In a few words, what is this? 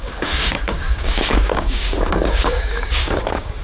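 broom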